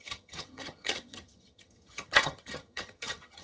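A deck of tarot cards being shuffled by hand: a quick, irregular run of light card clicks and slaps, the loudest about two seconds in.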